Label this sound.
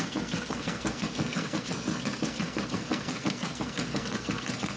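washing machine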